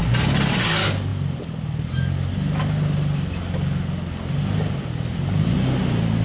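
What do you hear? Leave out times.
Toyota off-road vehicle's engine running at low revs while crawling over rocks, its speed rising and falling with the throttle.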